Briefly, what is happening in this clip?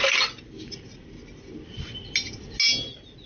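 Miniature stainless-steel toy plates and dishes clinking and scraping against each other and the floor as they are set down one after another.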